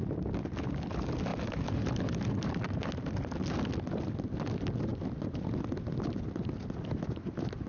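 Wind buffeting the microphone, with frequent crackling pops, over a steady low rumble of a Dash 8 turboprop airliner climbing away after takeoff.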